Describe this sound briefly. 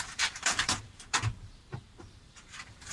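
Food being packed away: plastic bags rustling in several bursts, with clicks and knocks of packages, containers and cupboard or fridge doors being handled.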